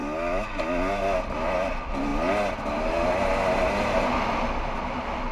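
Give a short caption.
Dirt bike engine revving as it rides, its pitch climbing in several rising sweeps with drops between them as it shifts up through the gears. Wind buffets the microphone underneath.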